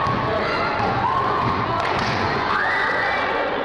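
Spectators in a gym cheering and shouting over one another during a basketball game, several high voices among them. About two and a half seconds in, one voice rises into a long, high yell.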